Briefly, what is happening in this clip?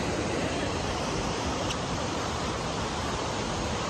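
Steady rush of water pouring through a lake dam's spillway into the river below.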